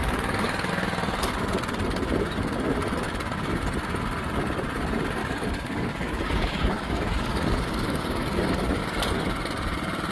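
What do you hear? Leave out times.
Honda FJ500 DLX tiller's small petrol engine running steadily under load while its spring tines work through soil.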